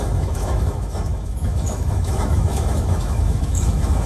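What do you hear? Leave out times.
Steady low rumble with irregular light rattling and clattering: the sound of a building interior shaking in an earthquake tremor, picked up on a phone microphone.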